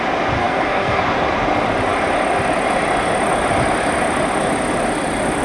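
Boeing 777 jet engines running with a steady rush as the airliner rolls slowly along the runway. A high whine joins about one and a half seconds in.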